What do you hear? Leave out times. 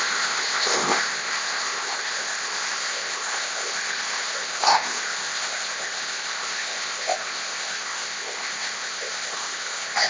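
Steady trickling of water falling from a pool's rock waterfall feature.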